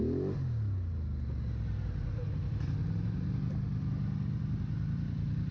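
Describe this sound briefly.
Polaris Sportsman 850 XP ATV's twin-cylinder engine running under way, its pitch rising and falling with the throttle.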